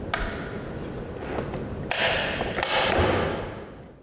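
The magnesium-alloy blade guard of a handheld concrete saw being unlocked and swung by hand to a new angle: three sharp metallic clicks, with a short scraping slide between the second and third.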